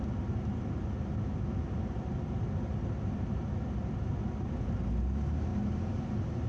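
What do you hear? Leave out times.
Car engine idling roughly, heard from inside the cabin, during auto-calibration of a newly fitted CNG injection system.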